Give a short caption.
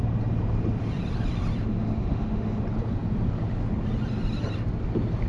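Steady low drone of a boat engine, with wind blowing across the microphone and lapping water.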